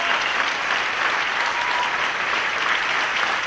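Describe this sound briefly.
A large audience applauding steadily.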